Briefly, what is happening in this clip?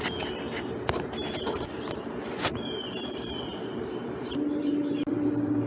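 Mini crossbow being shot.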